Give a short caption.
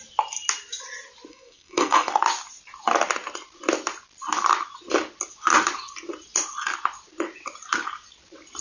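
Crispy fried chicken crunched and chewed with the mouth.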